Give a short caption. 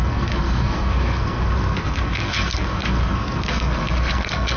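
A steady low rumble with a faint steady tone over it. Now and then come short runs of crisp clicks from a cat crunching dry kibble.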